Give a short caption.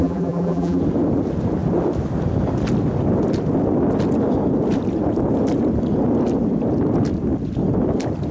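Wind buffeting the microphone in a loud, steady rumble.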